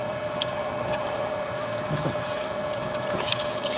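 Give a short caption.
A sheet of paper being folded and creased by hand on a wooden table: scattered soft rustles, light taps and rubbing as the folds are pressed flat.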